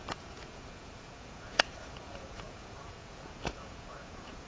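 A few sharp clicks or taps, the loudest a little under two seconds in, over a faint steady hiss.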